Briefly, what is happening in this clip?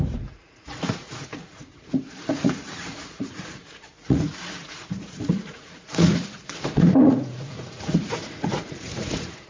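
Clear plastic packaging bag crinkling and rustling in uneven bursts as an air fryer is handled and unwrapped, with a few dull knocks of the appliance against the box.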